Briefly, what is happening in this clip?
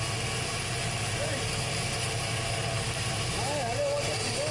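A 4x4 SUV's engine running steadily at low idle in deep mud, with faint voices in the distance.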